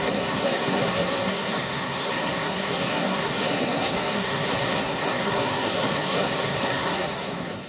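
Petrol pressure burner of an NVA field kitchen running smoothly with a steady rushing noise, then dying away just before the end as the fuel is shut off at the tank valve.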